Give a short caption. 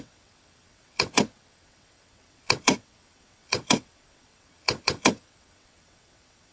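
Computer mouse clicking in irregular runs, each click a quick press-and-release pair, placing the points of a spline.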